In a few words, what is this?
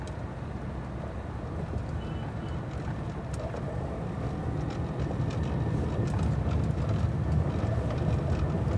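car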